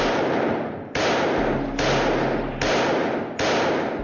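CZ P-09 Kadet .22 LR pistol fired in a rapid string: six sharp shots, about one every 0.8 seconds, each followed by a long echoing tail.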